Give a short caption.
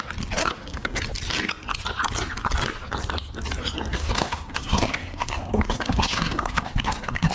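A dog eating a raw chicken drumstick right up against a microphone: quick, irregular wet chewing and lip-smacking, with licking at the wooden board.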